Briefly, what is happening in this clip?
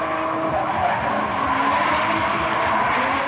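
BMW E46 coupe drifting.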